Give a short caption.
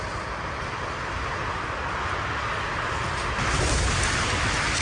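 Blizzard wind and blowing snow against a Hilleberg Soulo tent, heard from inside as a steady rain-like hiss.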